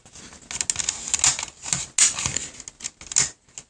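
Sharp plastic clicks and softer taps as fingers work the tape mechanism and direction switch of a Sony Walkman WM-FX41 cassette player, three louder clicks spaced about a second apart. The mechanism is a little on the sticky side.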